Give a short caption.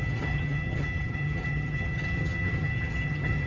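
Freight train of open-top coal cars rolling steadily past at close range: a continuous low rumble of wheels on rail with occasional clicks, and a steady high-pitched ring running over it.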